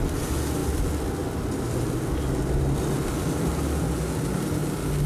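Steady low hum with a faint even hiss from a running Traeger pellet grill, as chicken pieces are turned over on its hot grate.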